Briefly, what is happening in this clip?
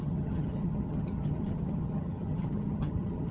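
Cabin noise of a Boeing 737-800 taxiing: a steady low rumble from its engines and rolling gear, with a few light clicks and rattles.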